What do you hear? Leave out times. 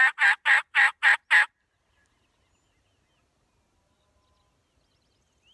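Hen-turkey calls on a diaphragm mouth call, meant to make gobblers answer. There are two loud runs of evenly spaced notes.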